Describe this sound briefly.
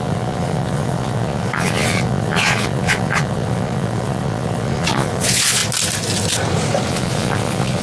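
Chef's knife chopping onion on a wooden cutting board: sharp knocks of the blade on the wood in irregular runs with short pauses, over a steady low hum.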